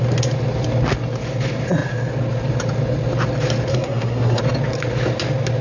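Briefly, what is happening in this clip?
Scattered light clicks and rattles of a plastic cable tie being threaded and pulled tight to hold a washing machine's motor capacitor to the frame, over a steady low mechanical hum.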